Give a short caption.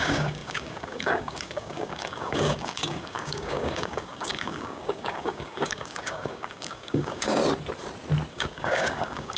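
Two people eating rice and curry with their hands: chewing and biting with irregular, crunchy mouth sounds, and fingers mixing food against steel plates.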